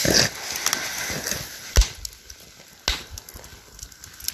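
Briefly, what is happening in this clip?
Wood campfire crackling.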